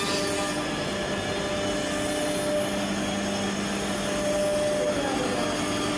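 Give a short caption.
CNC lock-hole and hinge drilling machine for wooden doors running, with its dust extraction: a steady mechanical hum and whine with several held tones over a hiss.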